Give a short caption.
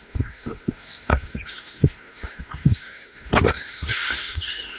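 Irregular clicks and knocks of hands handling a fishing line and its spool close by, over birds chirping and a steady high buzz.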